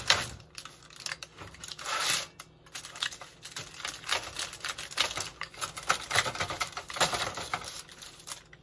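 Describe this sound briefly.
Rolling pizza cutter slicing through a homemade pizza, its wheel clicking and scraping against the metal pan beneath in an irregular run of taps, with parchment paper rustling.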